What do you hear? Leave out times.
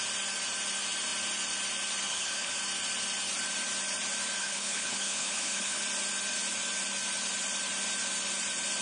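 Electric food processor motor running steadily and loudly, its blade churning a thick chicken meatball paste with shaved ice.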